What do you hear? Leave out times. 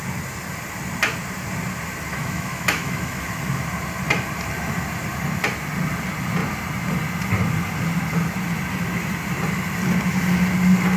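Diesel train heard from inside the carriage.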